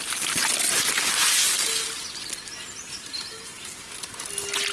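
Rustling and crackling in dry leaf litter and twigs for about two seconds, then a quieter outdoor background with a few faint short tones.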